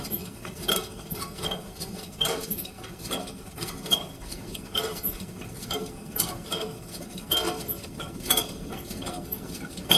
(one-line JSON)
{"title": "Lithuania, Utena, inside the ventilation tube", "date": "2011-02-08 11:10:00", "description": "windy day outside...strange sounds inside the ventilation tube", "latitude": "55.51", "longitude": "25.60", "altitude": "110", "timezone": "Europe/Vilnius"}